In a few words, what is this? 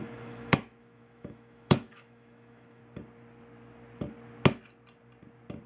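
punch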